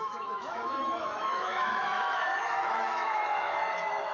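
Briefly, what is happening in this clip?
A crowd of fans cheering and screaming, many high voices overlapping.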